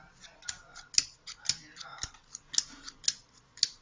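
Plastic hwatu (hanafuda) cards being dealt one by one onto a table, each landing with a sharp click, two or three a second at uneven spacing.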